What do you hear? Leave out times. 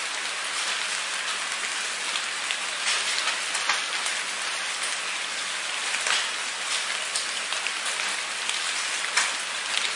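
Steady rain: an even hiss with many small, scattered louder drop ticks throughout.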